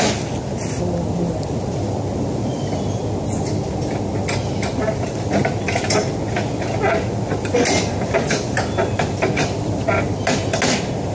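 Scattered light knocks and clicks from things being handled and set down, sparse at first and more frequent in the second half, over a steady low rumble.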